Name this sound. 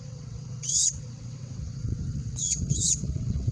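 nestling bird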